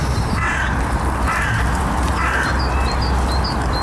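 Mallard duckling peeping in short high notes, starting about halfway through, after three harsh, crow-like calls from a larger bird about a second apart, over a steady low rumble.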